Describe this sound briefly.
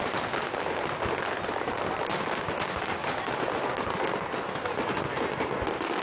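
Fireworks display: aerial shells bursting one after another, many sharp bangs over continuous crackling.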